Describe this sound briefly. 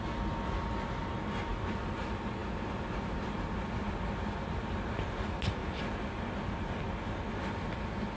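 Steady low background noise, like a room fan or air conditioning.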